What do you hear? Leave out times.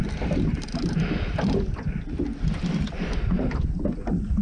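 Wind buffeting a GoPro microphone in low, uneven gusts.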